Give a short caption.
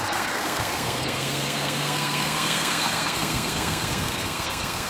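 Outdoor background noise.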